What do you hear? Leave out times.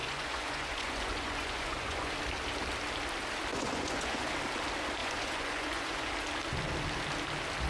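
Steady rain falling, an even hiss of drops.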